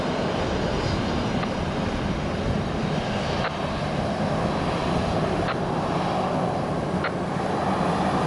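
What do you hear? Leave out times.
Boeing 737-300's CFM56 turbofan engines at taxi power as the jet rolls past: a steady jet rumble with a high fan whine.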